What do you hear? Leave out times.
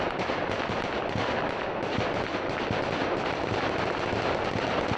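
Sustained, rapid gunfire from several guns.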